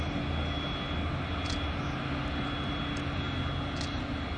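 Spanish Navy frigate Álvaro de Bazán passing close, its machinery giving a steady low drone with a thin steady high tone above it.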